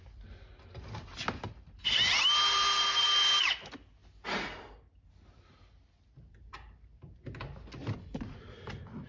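Ridgid brushless cordless drill spinning up with a rising whine and running steadily for under two seconds, then a brief burst about a second later, as a ground point is prepared on the steel seat frame rail. Light clicks of handling come before and after.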